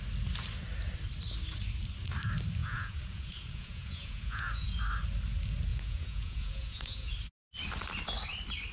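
Wood campfire crackling with scattered sharp pops under a hanging pot, over a steady low outdoor rumble. Birds call in the background, twice in quick pairs, with a few higher chirps, and the sound drops out for a moment about three-quarters of the way through.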